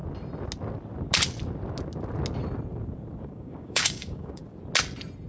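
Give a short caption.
Four suppressed shots from a 16-inch AAC .300 Blackout AR-15 firing 220-grain subsonic ammunition through an AAC Titan Ti suppressor.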